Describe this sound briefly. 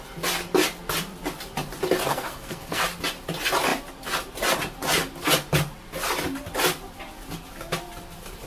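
Wet cement mortar being scooped and worked by hand in a basin: a run of short, irregular scrapes and slaps.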